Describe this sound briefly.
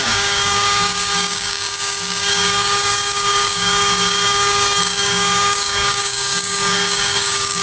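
NRT-PRO 903HD mini grinder motor running at a steady speed with an even whine, turning a pink grinding-stone bit in its flexible-shaft handpiece. The bit is pressed against a rock, grinding it.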